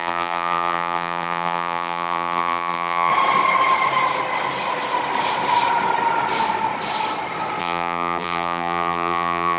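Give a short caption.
MTR M-Train electric multiple unit heard from inside a passenger car, running on the rails with a motor whine that falls slowly in pitch as the train slows, under a steady rumble of wheels on track.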